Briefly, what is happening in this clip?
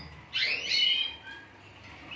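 Several domestic canaries chirping in their cages: many short, high calls from different birds, overlapping in quick runs.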